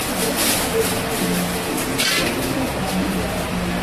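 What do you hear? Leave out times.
Steady room noise broken by two sharp knocks.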